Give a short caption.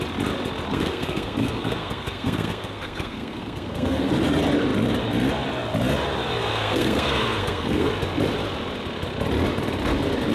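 Dirt bike engine running with repeated throttle blips and revs.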